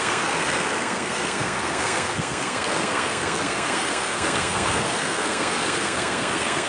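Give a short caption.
Rough sea rushing and churning against the side of a wooden boat, with wind buffeting the microphone and a few short thumps.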